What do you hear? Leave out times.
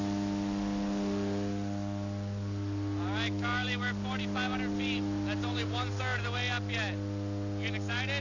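Loud, steady drone of the jump plane's propeller engines heard from inside the cabin.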